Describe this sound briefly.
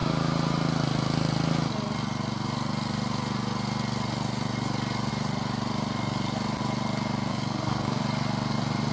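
Engine of a Vari two-wheel walk-behind tractor running steadily while it pulls a tine cultivator through loose garden soil.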